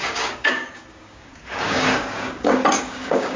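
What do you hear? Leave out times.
A hole in a plywood board being enlarged by hand.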